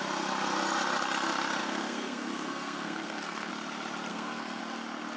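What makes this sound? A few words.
vehicle engine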